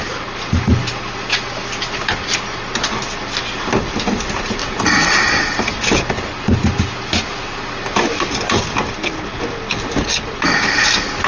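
Long metal tool poking and scraping inside a kitchen sink's drain outlet to loosen built-up waxy grease: scattered clicks and taps, two short scrapes about four and a half and ten and a half seconds in, and a couple of dull thumps.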